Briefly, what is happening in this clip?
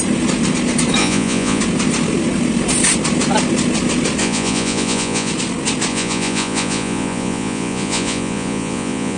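Steady mechanical rumble of running machinery, with light metallic clicks and taps of steel tools working on a truck clutch pressure plate held in a screw spring compressor.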